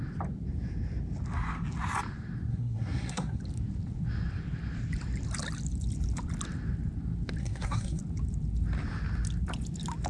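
Water sloshing and dripping close to the microphone, with small irregular splashes, over a steady low rumble from wind and movement on the microphone.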